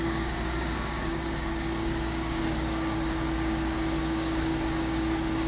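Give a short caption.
Concrete-pouring machinery running steadily at a precast bed: an even mechanical drone with a constant hum tone.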